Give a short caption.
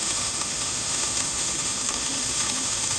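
Wire-fed arc welding by an automatic orbital pipe-welding carriage: the arc gives a steady crackling sizzle throughout.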